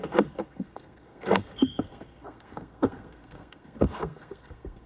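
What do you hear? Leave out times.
Close-up eating sounds: chewing and mouth noises, broken by several sharp clicks of a metal fork.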